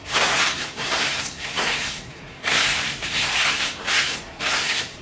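Aluminium foil crinkling in a series of short crackly bursts as it is pressed and crimped tightly around the rim of a covered pot.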